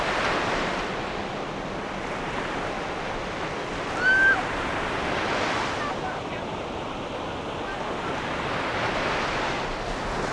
福隆海水浴場, New Taipei City - Beach